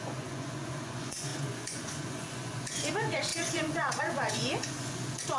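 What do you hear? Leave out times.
Steel spatula stirring and scraping sliced onions, tomatoes and ground spices around a kadai as they fry, over a light sizzle.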